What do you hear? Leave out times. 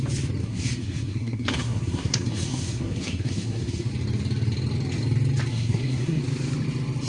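A steady low engine hum runs throughout, with a few faint clicks and knocks over it.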